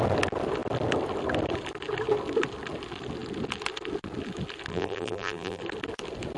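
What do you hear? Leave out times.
Muffled, continuous rushing and gurgling of water heard through an underwater camera, swelling louder several times.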